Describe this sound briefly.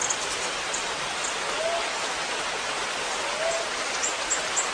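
Running water rushing steadily, as of a stream or small waterfall.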